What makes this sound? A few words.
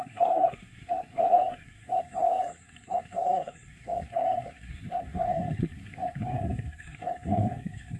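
dove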